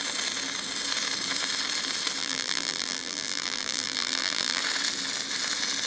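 Stick-welding arc burning steadily on a 7024 high-deposition electrode as a fillet bead is laid with a slight weave: a continuous, even hiss.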